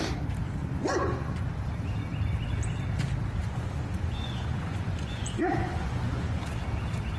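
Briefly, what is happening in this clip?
A dog barking off and on.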